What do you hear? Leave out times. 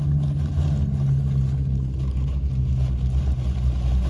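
Lump charcoal tipped out of a plastic sack: the bag crinkles and rustles while the charcoal pieces clatter and scrape onto a pile.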